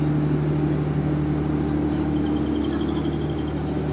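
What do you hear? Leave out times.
A train's engine running with a steady low hum that slowly fades. Birds chirp faintly above it several times.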